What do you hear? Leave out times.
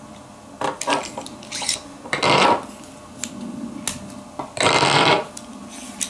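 Plastic K'nex parts clicking and rattling as a model is taken apart by hand.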